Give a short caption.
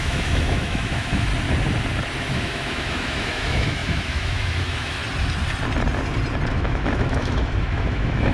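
Continuous wind rush and rumble on the microphone of a camera riding on a road bike at racing speed, with road and tyre noise underneath.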